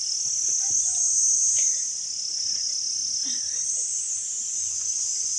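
Steady, high-pitched chorus of insects trilling in the vegetable garden, with a few faint rustles as leafy greens are picked.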